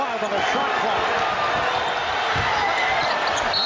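Arena crowd noise from the game broadcast, with a basketball being dribbled on the hardwood court. A short, high referee's whistle sounds near the end.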